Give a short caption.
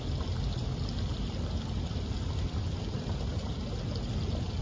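Steady splashing and trickling of a garden fountain falling into a pool, an even water noise that does not change.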